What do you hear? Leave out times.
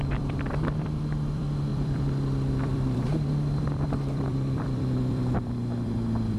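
2008 Yamaha R1 inline-four with a TOCE aftermarket exhaust, heard from the rider's helmet.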